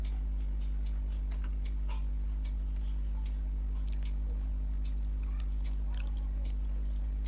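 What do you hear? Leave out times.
Small scattered clicks and taps of a serving spoon and fingers against a stainless steel bowl and plate as curry is served and rice is mixed by hand, over a steady low hum.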